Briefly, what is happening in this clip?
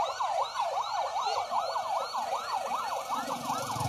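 Emergency vehicle sirens from a convoy of ambulances and rescue trucks, sounding together in a fast yelp that sweeps rapidly up and down in pitch.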